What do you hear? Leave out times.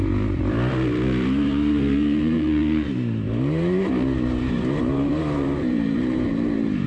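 2019 Husqvarna FC350 four-stroke single-cylinder dirt bike engine under way, revving up and down as the throttle is closed and opened. The pitch falls and climbs back several times over the stretch.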